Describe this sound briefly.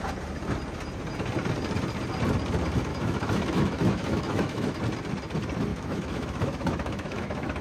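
Jaw crusher running and crushing stone.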